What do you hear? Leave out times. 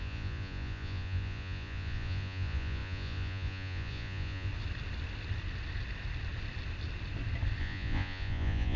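Wind rushing over the camera microphone during paraglider flight, a steady rush with a low buffeting rumble.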